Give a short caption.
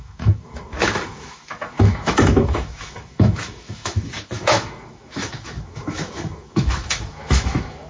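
Irregular knocks, clicks and thumps of someone moving about a sailing yacht's small wooden cabin, opening and closing cabin doors and cupboards.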